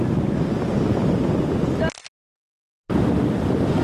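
Wind buffeting the microphone over ocean surf, a steady rough noise. About two seconds in, the sound cuts out completely for about a second, then comes back.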